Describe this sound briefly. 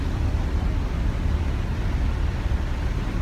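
Steady outdoor noise: a low rumble of wind on the microphone mixed with street traffic.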